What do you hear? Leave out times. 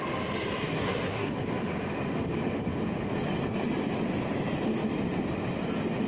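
Locomotive-hauled passenger train running through a station at speed: a loud, steady rush and rumble of the cars' wheels on the rails.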